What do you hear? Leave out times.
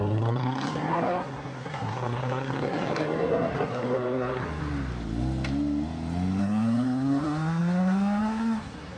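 Performance cars accelerating past one after another, engines revving up through the gears in repeated rising sweeps with a drop at each shift.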